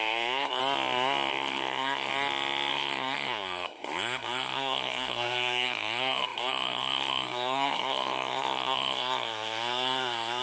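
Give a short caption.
Large two-stroke chainsaw cutting into a merbau hardwood trunk at full throttle, its engine pitch wavering under load.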